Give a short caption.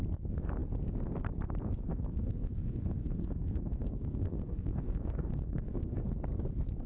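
Wind buffeting the camera microphone: a loud, steady low rumble with brief gusty flutters throughout.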